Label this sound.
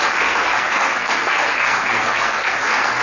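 applause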